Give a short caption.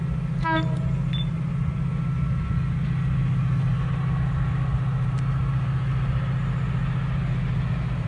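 Pair of Class 68 diesel locomotives approaching from afar, a low engine drone slowly growing louder.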